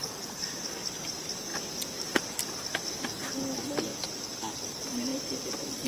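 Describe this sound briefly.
Insects droning steadily and high-pitched in the forest.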